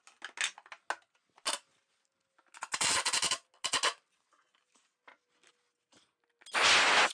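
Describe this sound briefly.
Cordless Milwaukee drill-driver driving screws into plywood in about six short bursts.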